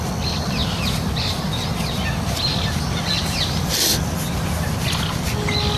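Outdoor ambience with a steady low rumble of wind on the microphone and many small bird chirps, starting abruptly after a moment of silence. A single short, sharp noise stands out about halfway through.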